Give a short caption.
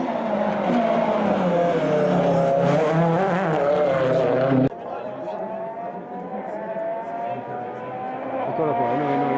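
Turbocharged four-cylinder World Rally Car engines driven hard at stage speed, one car after another. The engine note sweeps up and down repeatedly as they rev and change gear.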